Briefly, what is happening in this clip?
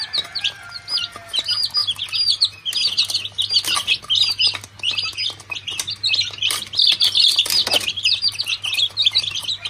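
A brood of young chicks peeping continuously in high, rapid calls while feeding, with a hen's lower clucks now and then, and scattered sharp ticks of pecking at the feed bowl.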